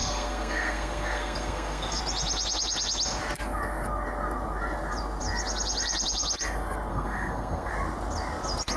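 Birds calling: a high, fast rattling trill repeats three times, about every three seconds, among scattered chirps. Underneath runs a low steady hum from an approaching electric-locomotive-hauled passenger train.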